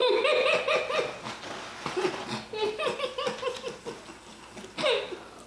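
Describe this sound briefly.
People laughing in about four bursts.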